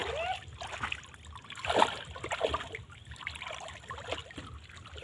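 Shallow floodwater splashing and dribbling in irregular bursts as hands work through a fishing net and bucket.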